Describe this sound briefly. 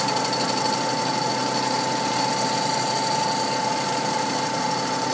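Bomar Individual 510.330 GA automatic horizontal metal-cutting bandsaw running in automatic mode, with a steady whine throughout.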